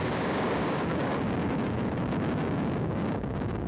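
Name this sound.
wind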